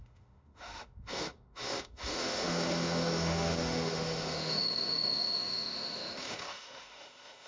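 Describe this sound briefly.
Cordless drill boring a 5/16-inch hole in a pickup's rear bumper. It starts with three quick trigger blips.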